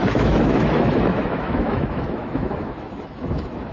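Wind buffeting an outdoor camera microphone: a loud rushing rumble that starts abruptly and slowly eases.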